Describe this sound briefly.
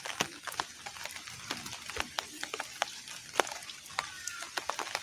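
Light rain falling on leaves and a wet lane: a soft steady hiss with many irregular ticks of drops landing close by.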